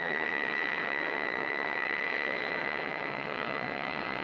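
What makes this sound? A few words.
turboprop engine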